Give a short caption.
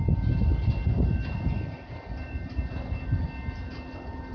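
Freight train's autorack cars rolling slowly past.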